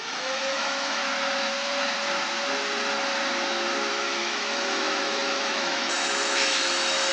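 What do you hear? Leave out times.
Steady whirring motor noise with a constant whine, like a running appliance.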